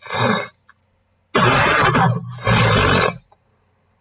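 A person coughing three times on near silence: one short cough, then two longer, louder ones.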